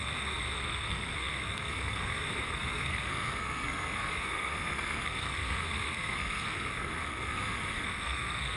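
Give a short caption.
Steady rush of airflow over the microphone, mixed with the helicopter's rotor noise from above, heard by someone slung on a long line beneath the helicopter in flight.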